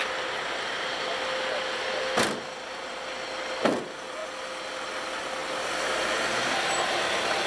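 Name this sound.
van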